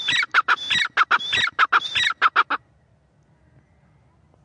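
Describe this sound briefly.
Grey francolin (teetar) calling.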